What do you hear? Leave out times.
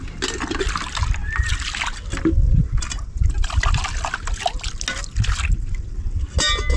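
Water splashing and trickling in repeated bursts, with a few sharp knocks.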